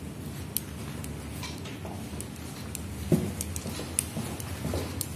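Steady low room hum with scattered faint clicks and a few soft knocks from someone walking with a handheld phone, the loudest knock about halfway through.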